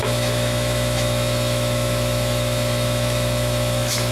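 Steady electrical hum with a few faint higher tones over it, with a small click just after the start and a short sharp tick near the end.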